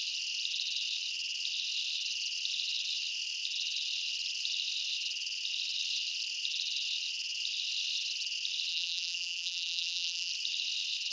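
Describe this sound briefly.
Insect chorus.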